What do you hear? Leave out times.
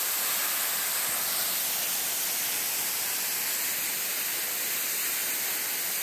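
Waterfall pouring.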